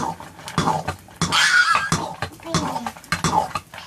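A wooden stirring stick scraping and knocking inside a metal cooking pot, a run of irregular knocks a few times a second, with a child's short squeal about a second in.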